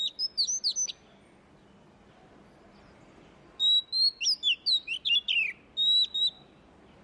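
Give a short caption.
Oriental magpie-robin singing.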